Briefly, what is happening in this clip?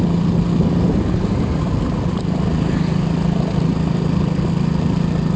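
A small engine running at a steady speed: a constant low drone with a noisy rush over it.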